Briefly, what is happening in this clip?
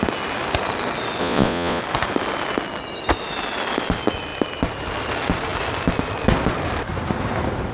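Aerial fireworks shells bursting in quick, irregular succession: sharp bangs over a continuous crackle.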